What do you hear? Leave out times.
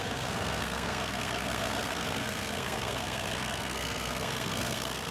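Motion 35 powerboat's engines running, a loud, steady deep engine note.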